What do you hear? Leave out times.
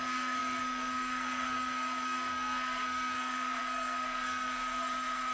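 Electric paint heat gun running steadily: an even fan-and-motor whir with a low hum and a thin higher whine held at constant pitch.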